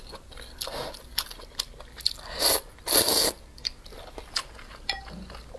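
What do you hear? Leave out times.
Eating sounds.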